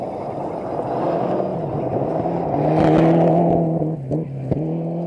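Mitsubishi Lancer Evo IX rally car's turbocharged four-cylinder engine running hard as it approaches and slides through a gravel corner, growing loudest about halfway through with a spray of gravel. The revs dip briefly and pick up again, with two sharp cracks about three-quarters of the way through.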